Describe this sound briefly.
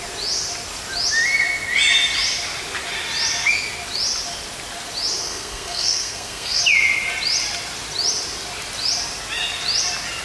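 Birds calling outdoors.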